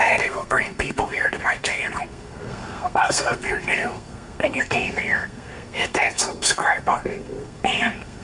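A man whispering close to a clip-on microphone, in phrases broken by short pauses, with sharp hissing on the consonants.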